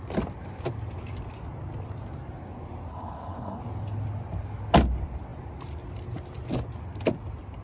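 A 2018 Mini 5-door's doors being worked by hand: clicks of the rear door handle and latch early on, a solid door-closing thud about five seconds in, then two sharp latch clicks as the front door is opened, over a low steady hum.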